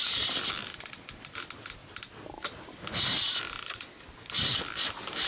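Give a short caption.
Spinning reel on an ice-fishing rod fighting a fish, its drag clicking and buzzing in bursts as line slips out: the drag is set a little loose.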